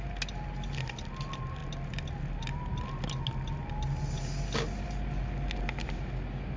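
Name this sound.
car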